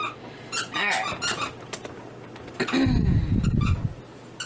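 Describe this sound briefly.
Short, repeated squeaks from a metal spoon spreading thick barbecue sauce over a baked crescent-dough crust on a foil-lined baking sheet.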